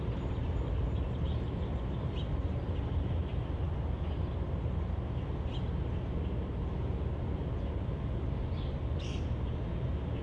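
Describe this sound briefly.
Outdoor backyard ambience.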